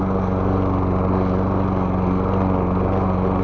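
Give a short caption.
Gas walk-behind rotary lawn mower with a rear grass bag, its small engine running steadily while mowing a leaf-covered lawn.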